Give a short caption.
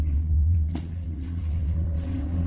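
A hand scoop scraping wet concrete mix out of a plastic mixing tub and tipping it into a steel block mold, heard as scattered scrapes and knocks.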